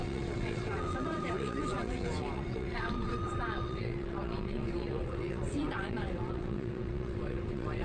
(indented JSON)
{
  "title": "Zhongxiao Road, Taipei - Blue Line (Taipei Metro)",
  "date": "2013-09-29 17:22:00",
  "description": "Hong Kong tourists dialogue sound, from Sun Yat-Sen Memorial Hall station to Taipei Main Station, Sony PCM D50 + Soundman OKM II",
  "latitude": "25.04",
  "longitude": "121.55",
  "altitude": "22",
  "timezone": "Asia/Taipei"
}